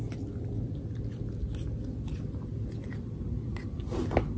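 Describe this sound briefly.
A domestic cat chewing a dragonfly.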